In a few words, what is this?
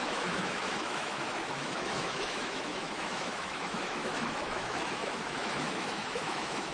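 sea waves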